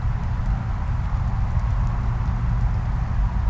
Moorlinse, Berlin Buch - near the pond, ambience
20:19 Moorlinse, Berlin Buch